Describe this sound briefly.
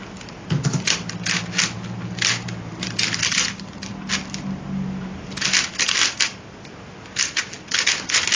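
Dayan Zhanchi 3x3 speedcube being turned fast in a timed solve: rapid bursts of plastic clicking and clacking with short pauses between them.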